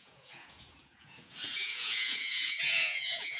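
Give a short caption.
Caged parakeets calling harshly again and again.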